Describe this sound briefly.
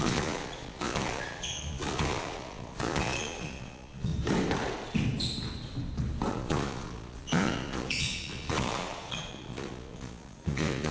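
Squash rally: the ball is struck by rackets and hits the court walls again and again in a quick, uneven series of sharp knocks, with court shoes squeaking on the wooden floor.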